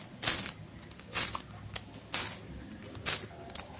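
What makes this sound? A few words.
food squeezing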